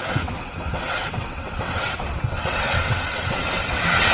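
Steam locomotive chuffing: evenly spaced puffs of exhaust steam, about one a second. Near the end a loud, steady hiss of escaping steam takes over.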